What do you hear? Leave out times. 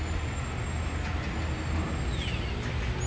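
Steady low outdoor background rumble, with a few faint, short, high chirps.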